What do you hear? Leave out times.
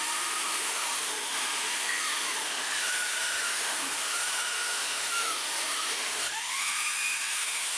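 Makita cordless brushless chainsaw cutting through rough-sawn treated timber posts: an electric motor whine with the chain rasping through wood.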